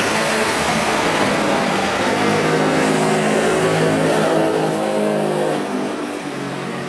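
A motor vehicle passing close by on the road: engine and tyre noise swell to their loudest about halfway through, then the engine note drops and fades as it goes past.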